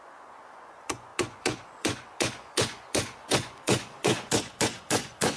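Hammer nailing a fence-panel bracket to a timber fence post: about fifteen sharp, evenly paced blows, roughly three a second, starting about half a second in.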